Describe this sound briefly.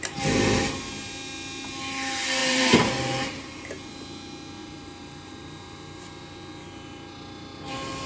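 Cincinnati 60CBII hydraulic press brake running with a steady hum.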